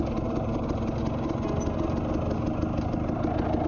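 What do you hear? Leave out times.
Dirt bike engine running under way on a trail ride, revving up and easing off.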